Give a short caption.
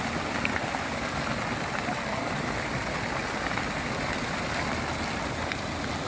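Steady rush of water from a fountain's spraying jets splashing into the basin, growing slightly louder over the stretch, with a low rumble beneath.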